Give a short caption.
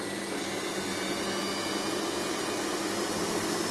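Electric stand mixer whipping chilled liquid cream with its whisk.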